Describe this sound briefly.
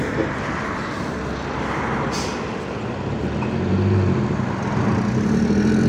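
MAZ 103 city bus idling at a stop with a few clicks.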